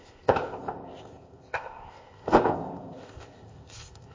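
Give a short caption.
Aerosol can of Jack of All Sprays penetrating oil squirted in a run of short bursts onto a condenser fan blade's hub, soaking the rusted motor shaft so the blade will come off.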